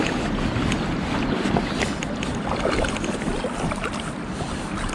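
Moving water, with small irregular splashes and trickles over a steady rush, and wind buffeting the microphone.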